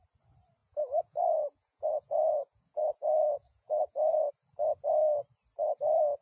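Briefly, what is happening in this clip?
Spotted dove cooing.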